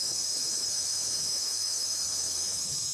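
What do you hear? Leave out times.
A loud, high-pitched hissing whistle from a Toyota Land Cruiser's engine bay.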